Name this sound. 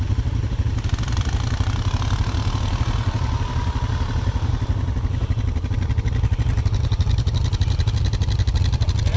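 ATV engine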